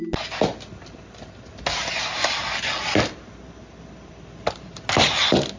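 Several sharp knocks at irregular intervals, the loudest about three seconds in.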